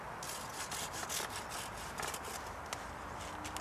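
Small hand saw cutting through the top of a thin wooden fence stake in uneven strokes, with a sharp click near the end.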